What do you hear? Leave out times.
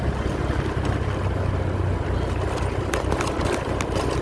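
A vehicle travelling along a bumpy unpaved dirt road: a steady low engine drone and road rumble with wind rush, broken by many short knocks and rattles from the bumps.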